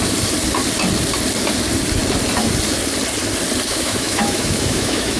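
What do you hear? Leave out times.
Chopped onion and tomato sizzling in hot mustard oil in a kadai, with a spatula scraping and tapping against the pan now and then as it is stirred.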